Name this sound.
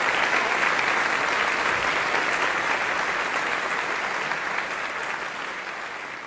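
applause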